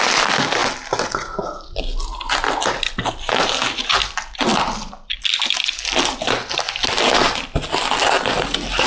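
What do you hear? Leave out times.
Plastic bubble wrap crinkling and crackling as it is handled and pulled away from a cardboard box, in irregular bursts with a couple of short lulls.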